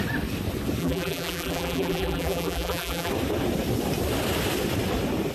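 Wind rushing and rumbling on the microphone, swelling in gusts about two to three seconds in and again near four and a half seconds.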